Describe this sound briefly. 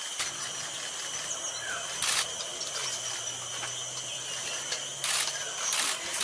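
Camera shutter clicks from several photographers, about ten sharp clicks at irregular intervals, over a steady high insect drone. The flycatcher's soft chattering call is drowned out by the clicks.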